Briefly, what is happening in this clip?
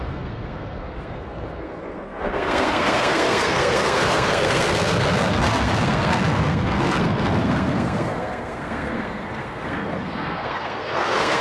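F-35C fighter jet's single F135 afterburning turbofan, very loud jet noise with the afterburner lit as it turns and passes.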